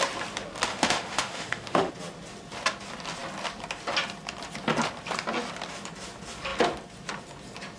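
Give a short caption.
Wooden segments of a collapsible lamp-shade form knocking and clattering as they are worked loose and taken apart inside a paper shade: irregular sharp knocks.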